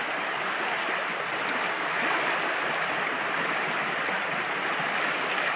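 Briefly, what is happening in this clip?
Water rushing steadily through an irrigation canal's control gate, a constant even wash of sound.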